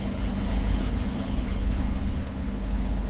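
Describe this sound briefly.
Doha Metro train heard from inside the front car: a steady electrical hum over a low rumble as it moves slowly along the platform.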